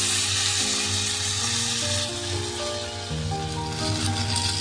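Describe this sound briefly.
Potato wedges frying and sizzling in a kadhai, stirred and scraped with a perforated metal spatula.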